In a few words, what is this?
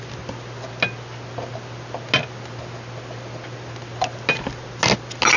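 tweezers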